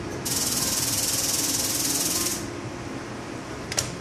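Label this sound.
fox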